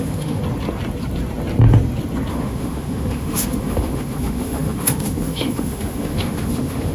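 Guinea pig nibbling and chewing hay and vegetables in faint, irregular small crunches, with one dull thump about one and a half seconds in.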